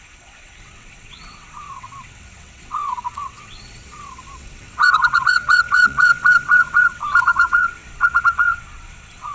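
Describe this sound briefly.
Zebra dove (perkutut) singing.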